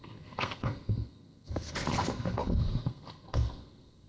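Hands handling a small cardboard box and its contents, a charger cable and wall charger: a string of light knocks, clicks and rustles over about three seconds as things are lifted out and set down on a soft surface.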